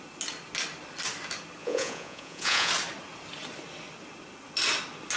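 Plastic Lego bricks clicking and clattering as pieces are handled and pressed onto a model: a string of sharp clicks, with a longer rattle near the middle.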